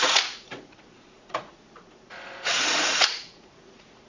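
Cordless Makita drill/driver running in two short bursts, one right at the start and a longer one about two and a half seconds in, backing out the screws that hold a laser printer's top cover. A few light clicks fall between the bursts.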